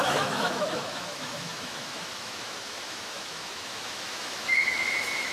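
Steady hiss of indoor swimming-pool noise. About four and a half seconds in, a whistle gives one steady blast lasting about a second.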